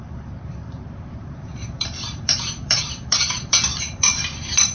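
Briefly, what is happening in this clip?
Metal spoon clinking and scraping against the inside of a small ceramic bowl while scooping out melted butter.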